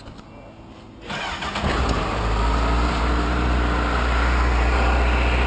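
2014 Honda CBR1000RR's inline-four engine turned over on the electric starter about one and a half seconds in, catching almost at once and settling into a steady idle, on the bike's first start.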